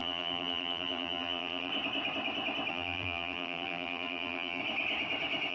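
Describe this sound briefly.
A motor running steadily and evenly, with a strong hiss over a low hum; it does not change pace.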